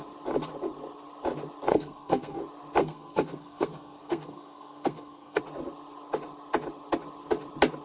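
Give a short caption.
Cleaver chopping green garlic on a wooden cutting board. It starts with scattered knocks and rustling as the garlic is handled.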